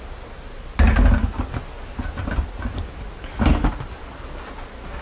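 Handling sounds from a glass blender jar with its plastic lid: a dull knock about a second in followed by a few light clicks, then a second knock near four seconds.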